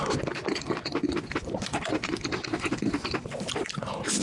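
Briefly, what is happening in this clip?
Chewing and mouth sounds of a person eating whipped-cream sponge cake, with many short smacks and clicks throughout.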